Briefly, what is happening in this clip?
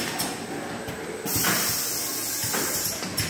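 Automatic carton packaging machine running with a steady mechanical clatter.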